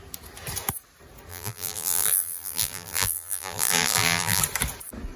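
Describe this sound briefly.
Packing tape on a cardboard box being slit and torn open.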